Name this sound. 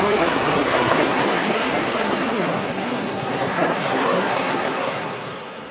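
noise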